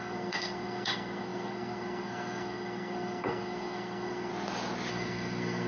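A utensil clinks sharply against a metal cooking pot three times, twice close together about half a second in and once more later. A steady low electrical hum runs underneath.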